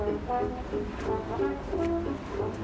Zwei Strassenmusiker am Eingang zur U-Bahnhaltestelle Eberswalder Straße